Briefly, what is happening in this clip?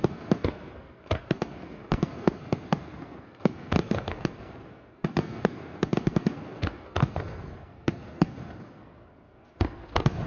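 Aerial fireworks shells bursting in rapid volleys.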